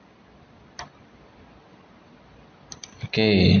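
Isolated sharp clicks from computer input devices: one about a second in, then two close together near three seconds. After that a man starts speaking.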